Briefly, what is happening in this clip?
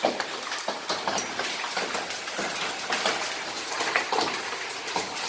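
Hailstorm: hailstones and rain pelting a concrete yard, a dense steady hiss full of sharp little clicks from the stones striking the ground.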